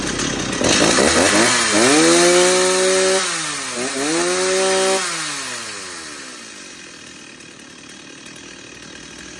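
Stihl 024 two-stroke chainsaw engine running low, then revved up to full throttle twice, each time rising to a high steady whine held for about a second. After the second rev it winds down in falling pitch and goes quiet about six and a half seconds in.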